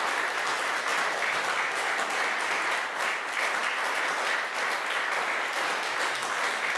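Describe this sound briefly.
Audience applauding steadily: dense, even clapping that closes an opera performance.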